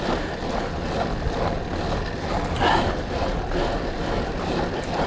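Steady low rumble and hiss of wind and road noise on a camera riding on a road bike climbing on asphalt, with a brief louder sound about two and a half seconds in.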